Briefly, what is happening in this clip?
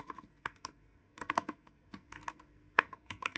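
Typing on an iKBC Poker 2 60% mechanical keyboard with Cherry MX Red switches and PBT keycaps: rapid runs of key clicks in bursts, with short pauses between words and lines.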